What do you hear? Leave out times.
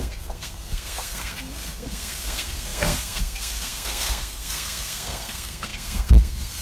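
A foal moving about a wooden stall on straw bedding, hooves shuffling and rustling through the straw, over a steady hiss and low rumble.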